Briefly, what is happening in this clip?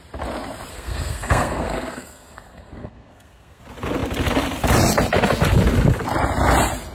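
Mountain bike tyres skidding and tearing through loose dirt on berm turns, heard as two rushes of gritty noise.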